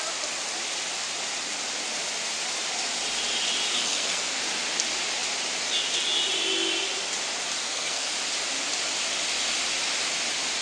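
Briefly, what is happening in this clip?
Steady, continuous rainfall, an even hiss throughout.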